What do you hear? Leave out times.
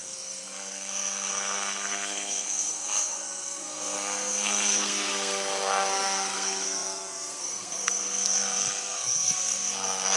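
Radio-controlled model helicopter in flight: its rotor and motor drone, pitch swinging up and down several times as it passes and turns, with a steady high whine above it.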